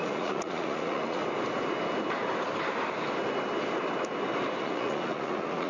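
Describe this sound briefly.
Budd-built R32 subway car running at speed through a tunnel: a loud, steady rumble of wheels on rail with scattered clicks over rail joints.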